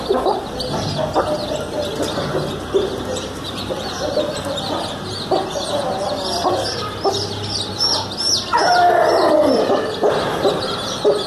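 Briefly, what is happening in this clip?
Mother hen, a Thai game cross, clucking to her brood while the chicks peep in high, rapid calls. There are short scratching and pecking clicks throughout.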